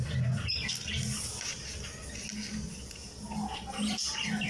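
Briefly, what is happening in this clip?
Background track of birds chirping and trilling over a low steady hum.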